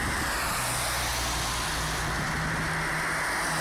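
Steady road-vehicle noise: a low engine hum under a rushing hiss, with no sudden events.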